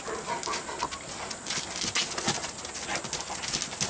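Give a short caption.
Two Anatolian Shepherd dogs play-fighting: claws clicking and scuffling on concrete, with short growls and grunts as they mouth each other. There are many sharp clicks throughout and a few louder bursts.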